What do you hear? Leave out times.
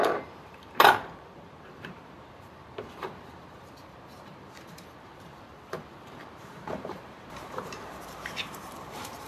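Spider gears of a Ford 8.8 differential clinking against the carrier case as they are turned and worked out by hand.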